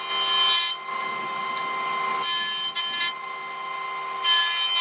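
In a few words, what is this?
jointer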